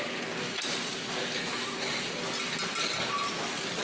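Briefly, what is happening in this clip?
Lying leg-curl weight-stack machine.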